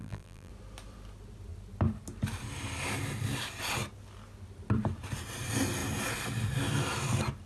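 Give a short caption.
Metal hand plane shaving the tops of thin hardwood drawer dividers flush: three soft rubbing strokes, with a sharp knock between them.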